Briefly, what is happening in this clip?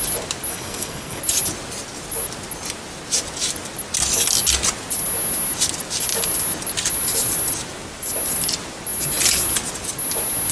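Folded paper triangle modules rustling and clicking as they are pushed into one another and slid into the rows of a 3D origami model: an irregular patter of small crisp paper sounds, busier in a few short spells.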